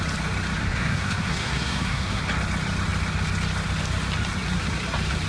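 An engine idling steadily, a constant low hum.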